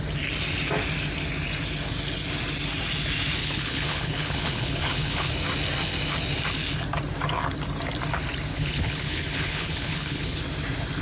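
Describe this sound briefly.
A fizz bomb fizzing as it dissolves in a bowl of water, with hands swishing and dabbling in the water to break it open. A few sharp small knocks stand out.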